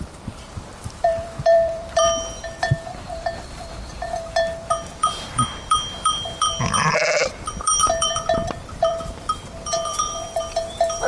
Monteils, Sheep and Goats
The noise is not due to the manipulation noise but the animals walking near the microphone.